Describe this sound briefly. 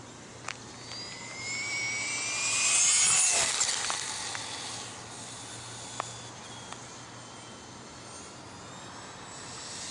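High-pitched whine of an RC truck's Mamba Max 5700kv brushless motor and drivetrain on two speed passes, each climbing in pitch and loudness as it approaches and dropping as it goes by. A few sharp clicks come before the first pass.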